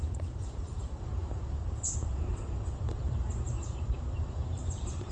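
Woodland ambience: a few short, high-pitched bird chirps, one about two seconds in and a small cluster near the end, over a steady low rumble.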